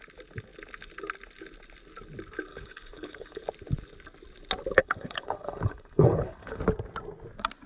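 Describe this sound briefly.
Water gurgling and sloshing with a string of irregular knocks and clicks.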